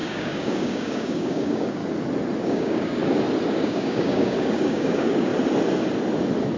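Ocean surf washing onto a sandy beach, a steady rushing noise that swells and eases gently, with wind buffeting the microphone.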